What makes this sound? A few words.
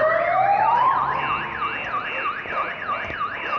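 car alarm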